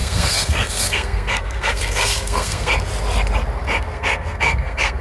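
American Staffordshire Terrier panting quickly and evenly with its tongue out, about three breaths a second, winded after tug play on a rope.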